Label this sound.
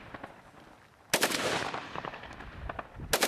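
rifle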